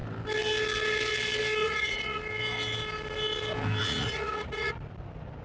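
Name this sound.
vehicle horn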